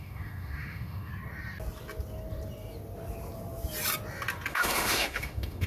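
Steel mason's trowel scraping and scooping cement mortar against a metal mortar pan and bricks: a few short rasping scrapes in the second half, the longest and loudest about four and a half seconds in.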